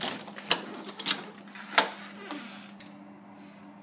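A brass doorknob being turned and rattled: a string of metallic clicks and rattles from the knob and latch, the sharpest about a second in and again about two seconds in, over a steady low hum.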